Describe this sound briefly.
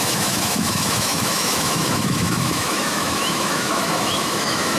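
Distant garbage truck idling under steady outdoor noise.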